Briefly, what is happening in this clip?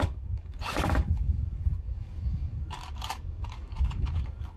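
Clicks and clatter of handling a cordless drill battery and tools from a plastic case.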